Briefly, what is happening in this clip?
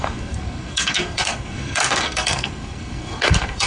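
Cats eating dry treats off a hard platter.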